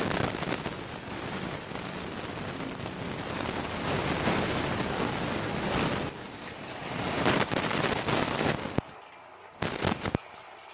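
Cumin seeds, a dried red chilli and a bay leaf sizzling and crackling in hot oil in a kadai, a tempering before the potatoes go in. The sizzle drops quieter about three-quarters of the way through, with a couple of sharp spatters.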